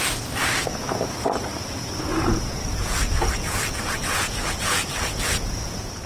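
Paintbrush scrubbing black finish onto rough-sawn wooden boards in short repeated strokes, about two or three a second, stopping near the end, with one sharp tap about one and a half seconds in. A steady high insect trill runs behind it.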